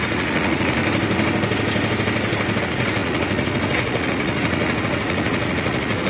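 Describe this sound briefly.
A boat's engine running steadily, its pitch unchanging throughout.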